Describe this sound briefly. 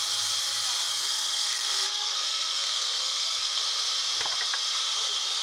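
Sawmill band saw cutting lengthwise through a teak plank: a loud, steady hissing whine of the blade in the wood, with a couple of faint knocks.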